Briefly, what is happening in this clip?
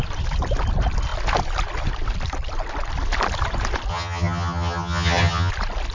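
River water rushing and splashing steadily, with many short, sharp splashes over a constant low rumble.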